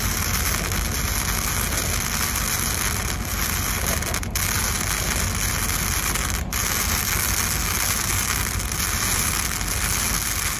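Gasless flux-cored wire welding arc burning steadily, a continuous crackling sizzle as the bead is run along a steel beam.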